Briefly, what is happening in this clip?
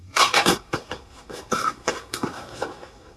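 Packaging being handled: cardboard boxes opened and plastic bags crinkling in irregular rustles, with a few sharp knocks as items are set down.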